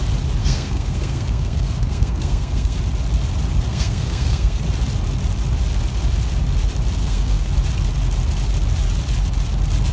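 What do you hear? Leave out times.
Steady low rumble of a car's road and engine noise heard inside the cabin while driving a highway in rain.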